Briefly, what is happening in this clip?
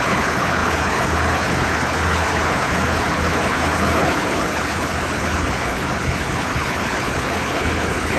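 Sonny's conveyor car wash tunnel running: water spraying onto a car and tunnel equipment giving a loud, steady rushing hiss.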